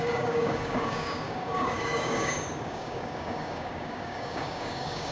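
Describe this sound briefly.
Railway carriage running on its track, heard from inside: a steady rumble of wheels on rail.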